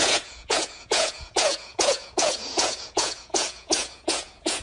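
Wheezing, breathy laughter in short, even bursts, about two and a half a second, each a quick rush of air.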